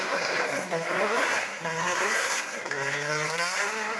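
Race car engine revving hard on the track, its pitch rising and falling as the driver works the throttle, dropping low about three seconds in and then climbing again.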